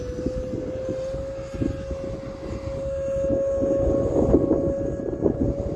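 Radio-controlled model F-86 Sabre jet flying past overhead: a steady whine that edges up in pitch and grows louder as it comes closer. Gusts of wind rumble on the microphone.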